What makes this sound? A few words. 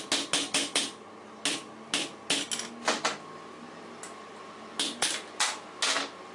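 hand tools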